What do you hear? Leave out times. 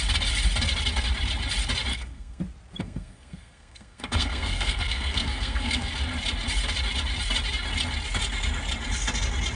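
Cold start of a 1975 Chevy K20's big-block V8 with long-tube headers, fed by a new carburetor with no choke. Just after catching, the engine runs unevenly.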